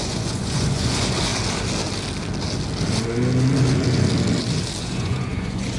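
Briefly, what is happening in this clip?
A person growling and rasping loudly without words.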